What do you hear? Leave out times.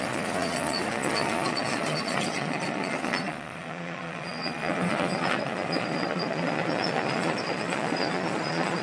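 Crawler loader's diesel engine working hard, sending up black exhaust smoke as the machine drives off, with its steel tracks clanking and knocking.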